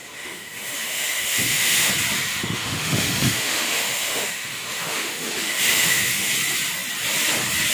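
Cyclone wind and heavy rain in a loud, steady rush. Gusts swell from about a second in, and the wind rumbles on the microphone for a couple of seconds after that.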